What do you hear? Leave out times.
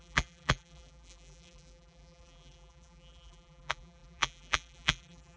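Axe striking the tops of split log quarters, knocking them into the forest floor.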